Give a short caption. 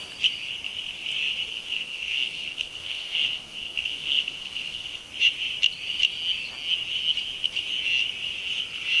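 A chorus of small animals calling: a dense, high-pitched pulsing trill.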